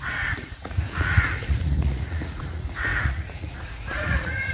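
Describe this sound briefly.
Crows cawing.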